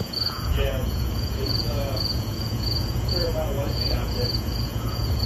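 Crickets chirping steadily, about two to three chirps a second, over a low steady rumble.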